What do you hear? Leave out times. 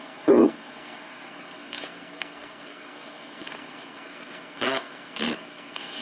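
Spitting noises made with the mouth.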